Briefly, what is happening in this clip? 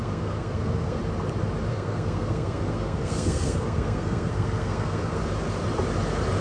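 Class 43 HST diesel power car running as the train draws slowly into the platform.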